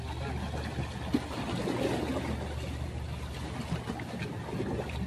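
A hooked rabbitfish thrashing and splashing at the sea surface as it is pulled toward the rocks on a long fixed-line pole, over a steady low background hum.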